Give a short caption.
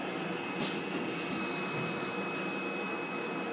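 Flatbed screen printing machine switched on.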